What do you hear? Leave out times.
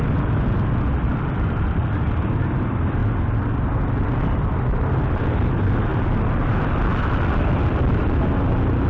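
Loud, steady riding noise from a motorcycle under way: wind rushing over the camera's microphone mixed with the bike's engine and tyre noise.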